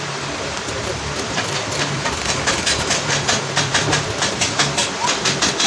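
A rapid run of short, sharp clicks or taps, about three to four a second, starting about one and a half seconds in and stopping about five and a half seconds in.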